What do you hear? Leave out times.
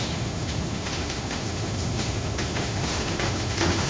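Steady patter of melting ice and meltwater dripping and falling from ice-coated tree branches, with scattered sharper clicks and ticks as bits of ice drop onto the crusted snow.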